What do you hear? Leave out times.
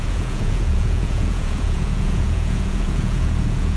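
Boat engine running steadily with a low hum, under the rush of the churning wake behind the stern.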